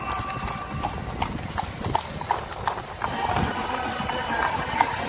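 Horse's hooves clip-clopping in a steady run of sharp knocks as it pulls a carriage.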